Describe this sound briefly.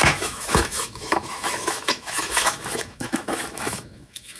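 A small cardboard box being opened by hand.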